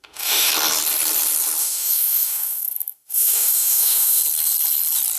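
Cordless electric ratchet running in two steady bursts of about two and a half seconds each, with a short break between them, as it backs out two 13 mm bolts. A faint steady whine runs through the second burst.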